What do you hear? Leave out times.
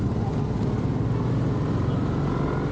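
Motorcycle engine running steadily at riding speed, a continuous low drone with road noise from passing traffic.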